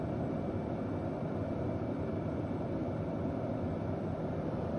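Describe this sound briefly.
Single-engine light aircraft's piston engine and propeller running steadily, heard from inside the cockpit during final approach and landing.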